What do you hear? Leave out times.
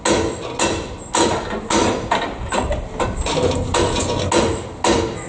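Hammer striking metal.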